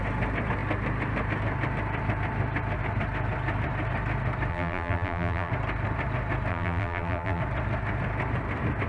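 A gold prospecting dryblower running: a steady engine-driven drone with a rapid, regular knocking rattle from the shaker linkage working the classifier tray.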